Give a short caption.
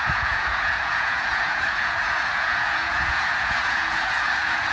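A vast flock of snow geese taking off, thousands of honking calls blended into one dense, continuous din.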